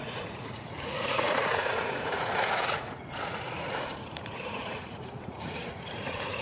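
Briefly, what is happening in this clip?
Haiboxing 2995 RC desert truck driving: the electric motor and drivetrain whine, rising and falling with the throttle, while the tyres run through snow and then on pavement.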